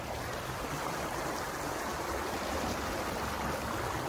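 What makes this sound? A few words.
stream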